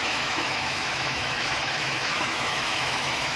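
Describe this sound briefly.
Minced meat and onions sizzling in hot mustard oil in an aluminium pressure cooker pan, stirred with a wooden spatula: a steady frying hiss.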